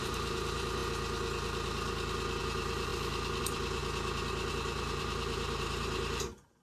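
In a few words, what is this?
air compressor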